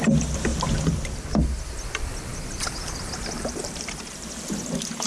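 Canoe being paddled: soft splashing and swishing of water from the paddle strokes along the hull, with one sharp knock about a second in. A low wind rumble on the microphone dies away about one and a half seconds in.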